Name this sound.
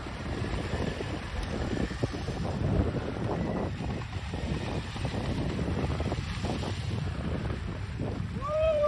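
motorcycle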